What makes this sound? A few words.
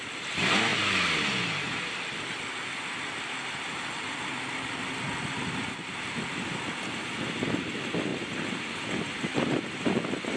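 car engine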